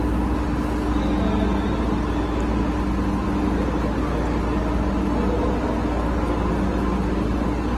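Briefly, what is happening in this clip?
Steady low machinery hum with a few held, unchanging tones and a deep rumble underneath: the constant drone of an enclosed parking garage.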